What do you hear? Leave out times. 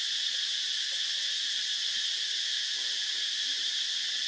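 A steady, unbroken insect chorus: an even, high-pitched drone that holds at the same level throughout.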